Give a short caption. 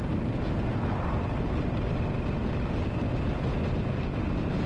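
Harley-Davidson Iron 883's air-cooled V-twin engine running steadily under way, with wind noise on the microphone.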